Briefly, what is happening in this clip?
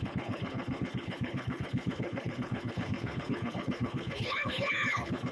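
Engine of a motorized outrigger fishing boat running steadily at cruising speed.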